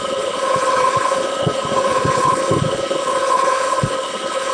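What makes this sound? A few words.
machine hum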